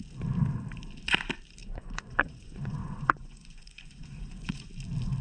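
Underwater sound heard by a submerged camera: a low, muffled rush of water that swells and fades every couple of seconds, with a few sharp clicks and ticks in the middle.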